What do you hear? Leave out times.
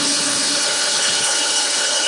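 A handheld cordless power tool running steadily at the bottom of the door-side wall.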